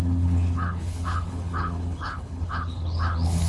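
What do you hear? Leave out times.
A crow cawing.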